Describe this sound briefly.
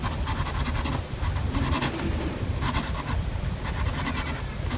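Extra-fine steel nib of a TWSBI Eco-T fountain pen writing on smooth Clairefontaine paper: faint, soft scratching of pen strokes with just a hint of feedback from the nib. A steady low hum lies underneath.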